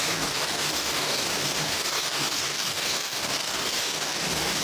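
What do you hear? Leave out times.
Heavy thunderstorm downpour hissing steadily on tree foliage.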